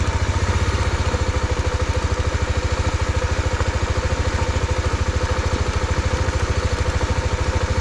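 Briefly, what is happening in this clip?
Motorcycle engine idling steadily at an even speed.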